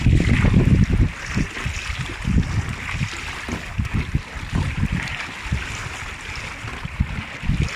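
Water rushing and splashing along a sailing kayak's hull as it runs downwind over choppy water, with gusts of wind buffeting the microphone, heaviest in the first second or so.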